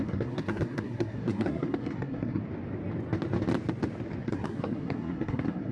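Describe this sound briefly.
Aerial fireworks display.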